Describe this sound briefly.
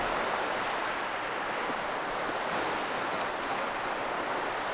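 Steady rush of surf breaking on a sandy beach, with some wind in it.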